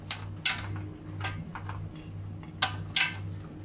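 Handfuls of chopped walnuts and chocolate chips picked from a plate by hand and scattered over cake batter in a metal pan: about five short, sharp clicks and rustles, spaced irregularly.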